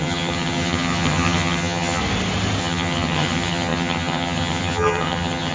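Steady road-traffic rumble, with a short vehicle horn toot about five seconds in.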